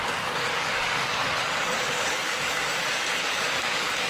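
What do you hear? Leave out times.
Model railway freight wagons rolling along the track: a steady hiss of small wheels on rail.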